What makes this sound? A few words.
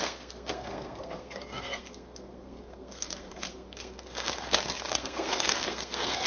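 plastic wrapping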